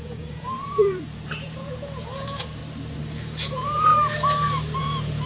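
Birds calling in a run of short, repeated arching notes that come faster and louder in the second half, over a steady low hum. Dry leaves rustle and crunch as the macaques scramble, loudest about four seconds in.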